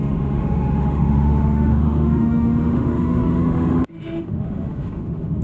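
Car engine and road noise heard from inside the cabin, the engine note rising slowly in pitch as the car speeds up. It cuts off abruptly about three and a half seconds in, giving way to a quieter driving sound.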